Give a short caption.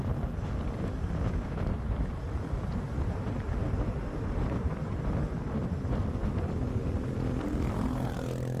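Motorcycle riding at speed on a city road: steady engine and road noise with heavy wind buffeting on the microphone.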